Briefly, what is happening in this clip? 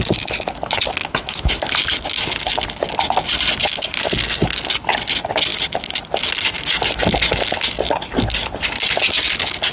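Two dogs crunching dry kibble and nosing it around wooden bowls, close to a microphone: a dense run of crisp crunches and clicks.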